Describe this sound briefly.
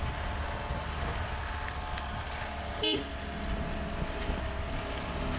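Dacia Duster running as it creeps over rough pasture.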